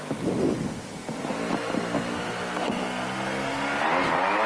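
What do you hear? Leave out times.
Motorcycle engine running steadily at low revs while riding.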